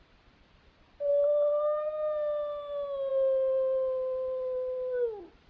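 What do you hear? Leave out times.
Border terrier howling.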